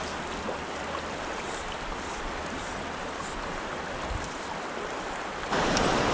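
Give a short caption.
Steady rush of a creek's current flowing over rocks.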